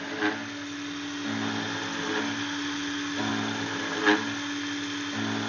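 Self-made CNC milling machine running. A spindle motor holds one steady tone while the stepper motors' lower hum switches in and out about once a second as the axes move. Short louder sounds stand out twice, near the start and about four seconds in.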